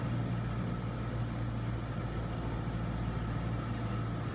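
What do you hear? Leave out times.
Cessna 172's piston engine and propeller droning steadily inside the cabin during the landing approach.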